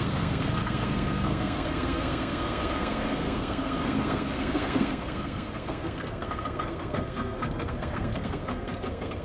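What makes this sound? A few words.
boat engine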